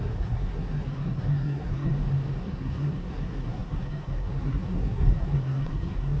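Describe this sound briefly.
Car driving slowly, heard from inside the cabin: a steady low engine and road hum.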